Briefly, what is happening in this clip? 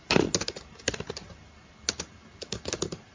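Typing on a laptop keyboard: quick runs of keystrokes with short pauses between them.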